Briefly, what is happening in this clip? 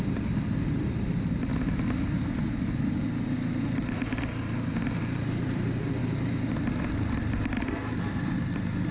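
Vehicle engine running under way over a rough dirt track, its pitch rising and falling, with scattered knocks and rattles from the bumps.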